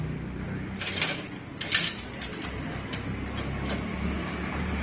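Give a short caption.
Steel angle-iron carrier frame and its hanging chains clanking and rattling as it is handled and set onto a motorcycle.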